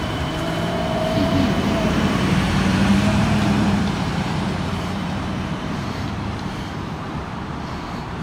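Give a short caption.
Street traffic.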